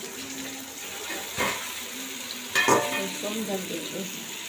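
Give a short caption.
Raw mutton liver going into tomatoes frying in oil in a steel pot: a steady sizzle, with a few sharp metal clinks of a spatula against the pot.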